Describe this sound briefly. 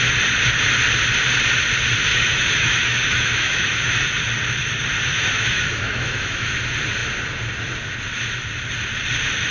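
Bajaj Pulsar 200 NS single-cylinder engine running steadily under a loud rush of wind over the microphone as the motorcycle rides at speed.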